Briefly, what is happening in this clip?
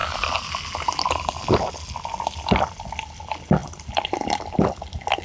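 Coca-Cola poured over ice fizzing in a glass held close to the microphone: a loud, steady carbonation hiss.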